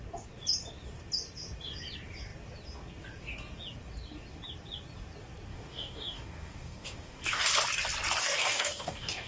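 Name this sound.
water splash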